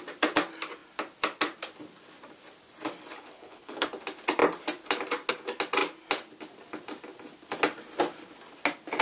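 A screwdriver clicking and scraping against screws and the plastic chassis of an opened Casio keyboard as screws are loosened from the key contact board: irregular sharp clicks, some in quick clusters, with a short lull about two seconds in.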